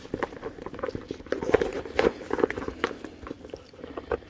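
Irregular small clicks, taps and rustles of a wallet being pushed into a leather crossbody bag and the bag being handled.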